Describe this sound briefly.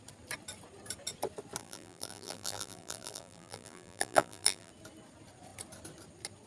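Metal wire whisk beating egg mixture in a glass bowl: irregular clicks and taps of the wires against the glass.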